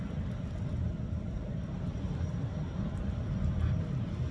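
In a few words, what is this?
ship horn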